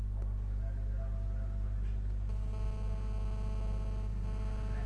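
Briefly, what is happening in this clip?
Steady low electrical hum on the recording.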